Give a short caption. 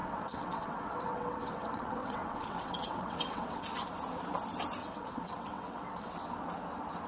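Small birds chirping: short high chirps repeated at irregular intervals.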